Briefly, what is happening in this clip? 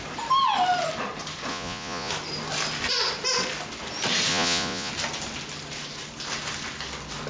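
Young puppies playing.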